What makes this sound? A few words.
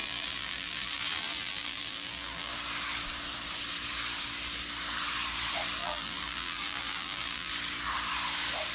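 hose spray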